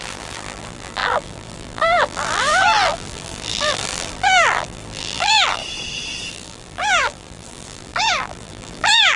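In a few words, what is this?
kitten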